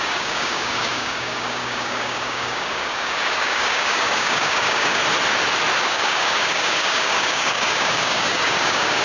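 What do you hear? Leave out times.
Gentle waves washing onto a beach.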